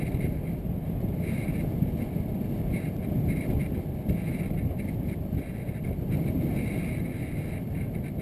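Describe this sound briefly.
Wind rushing over the microphone of a GoPro Hero 2 chase camera in flight.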